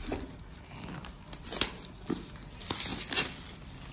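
Thin clear plastic wrapping crumpled and crinkled by hand, in irregular rustles and crackles.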